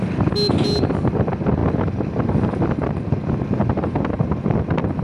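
Motorcycle engine running on the move, with wind buffeting the microphone. The horn gives two short beeps about a second in.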